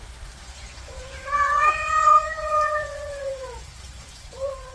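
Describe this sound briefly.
Two cats, a gray tabby and an orange cat, in a standoff and caterwauling at each other.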